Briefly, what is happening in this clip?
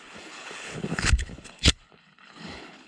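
Spruce branches rustling and scraping close by as they are pushed through and handled.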